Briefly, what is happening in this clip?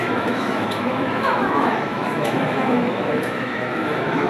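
Indistinct voices of people talking in a large, echoing indoor hall, with no clear words.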